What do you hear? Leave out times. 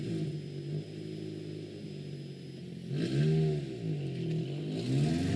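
Nissan Sentra SE-R Spec V's 2.5-litre four-cylinder engine revving as the car accelerates away, the pitch rising and falling several times.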